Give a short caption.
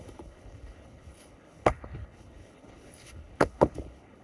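Rounded creek stones being set into a foundation trench.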